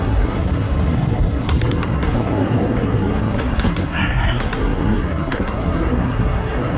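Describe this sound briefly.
Steady wind and rolling noise on the microphone of a camera mounted on a moving bicycle, with a few light clicks scattered through it.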